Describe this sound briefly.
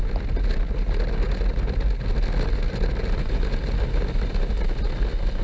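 Honda NC-series parallel-twin motorcycle riding steadily along a road at speed, its engine and road noise mixed with wind rushing over the microphone.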